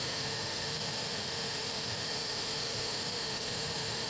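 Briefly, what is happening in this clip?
A hose-type dog blow dryer running steadily, its motor giving a constant whine under the rush of air blasting through the nozzle into a Saint Bernard's wet coat.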